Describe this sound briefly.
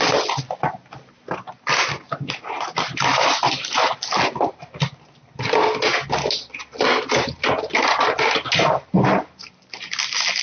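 Trading card pack wrappers being torn open and crinkled by hand, along with the card box and cards being handled. The crackling comes in bursts with short pauses.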